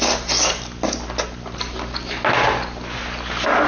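Eating sounds of king crab meat being bitten and chewed: wet mouth smacks and clicks, with a louder burst about two and a half seconds in and another a little before the end.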